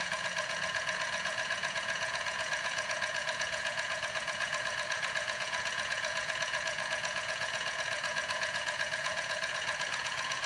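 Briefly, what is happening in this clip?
Homemade can-boiler steam engine running, its syringe piston driving a spinning CD flywheel, with a steady, rapid rhythmic clatter and a constant whine.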